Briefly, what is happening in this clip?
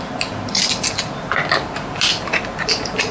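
Small screwdriver undoing the screws of a toy's plastic battery compartment.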